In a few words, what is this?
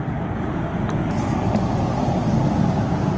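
traffic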